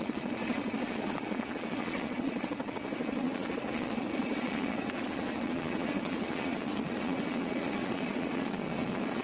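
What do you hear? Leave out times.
Mil Mi-2 helicopter hovering low overhead: loud, steady rotor noise with a high whine from its twin turboshaft engines.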